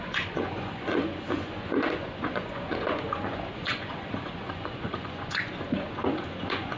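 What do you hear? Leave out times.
Close-up chewing and wet lip-smacking of a person eating chicken curry and rice by hand.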